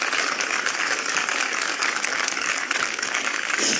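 Audience applauding steadily: many hands clapping at once, marking the end of a talk.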